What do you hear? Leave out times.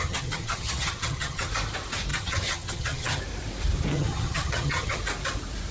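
A person making quick clicking and kissing noises with the mouth to coax a hesitant dog.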